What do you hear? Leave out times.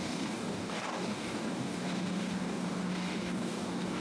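Domestic cat purring steadily while being massaged.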